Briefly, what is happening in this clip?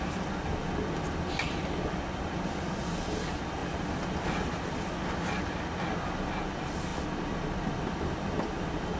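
Volvo FH lorry moving slowly along a rough farm track, heard from inside the cab.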